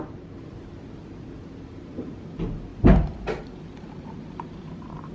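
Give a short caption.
Kitchenware knocking and clattering as it is handled and set down on a countertop.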